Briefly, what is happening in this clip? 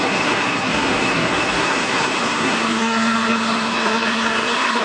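An R160 subway train pulling into the station and braking to a stop, its noise growing louder as it comes in. High-pitched whining and squealing tones that change pitch in steps sound as it slows.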